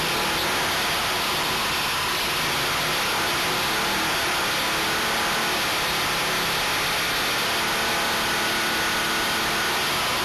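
Briggs & Stratton single-cylinder, horizontal-shaft petrol engine running loud and steady at high speed, with its cylinder head shaved about 2.5 to 3 mm for higher compression despite a broken ring and a scored bore.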